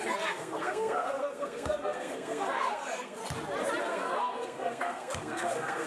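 Many voices of players and spectators chattering and calling out over one another during a volleyball rally. Three short knocks, about two seconds apart, cut through the voices; these are likely the ball being struck.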